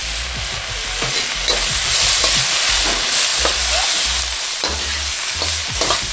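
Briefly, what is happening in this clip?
Diced peppers, onion, garlic and chili sizzling in hot oil in a wok, with a steady hiss. A metal wok spatula scrapes and knocks against the wok in short sharp clicks as the vegetables are stirred.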